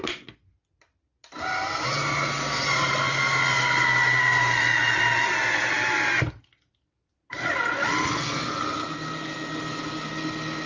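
Electric hands-free citrus juicer's motor spinning its reamer against an orange half: it runs for about five seconds, stops for about a second, then runs again for about four seconds, its pitch drifting slightly down during each run. A few short clicks come just before, as the orange is set in place and the lid is shut.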